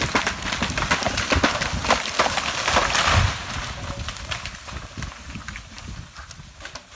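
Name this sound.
chainsaw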